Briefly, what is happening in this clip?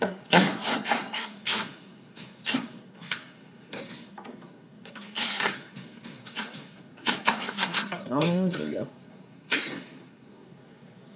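Hand tools working on a snowblower: short runs of quick clicking and scraping strokes with pauses between, as fasteners and parts are worked loose.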